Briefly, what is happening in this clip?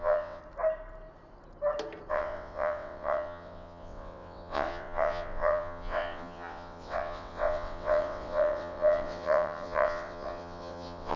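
Burning coals crackling, with clicks and scrapes as they are stirred with a metal poker in a grill-stove's firebox.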